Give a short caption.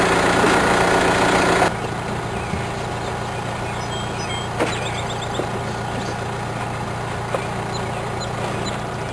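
Vehicle engine running steadily at idle.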